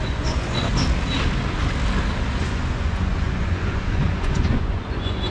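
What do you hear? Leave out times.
Urban park ambience: a steady low rumble of city traffic.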